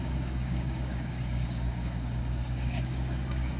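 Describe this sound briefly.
Diesel engine of a Tata Hitachi backhoe loader running steadily under work, with the clatter of crushed stone as the front bucket scoops from the pile and tips into a truck.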